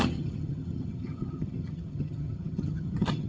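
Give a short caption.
Horse cantering over sand arena footing: irregular muffled hoofbeats and scattered thuds, over a steady low rumble.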